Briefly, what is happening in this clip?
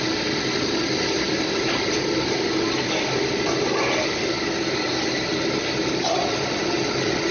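Steady roar of a restaurant kitchen's high-powered gas wok stoves.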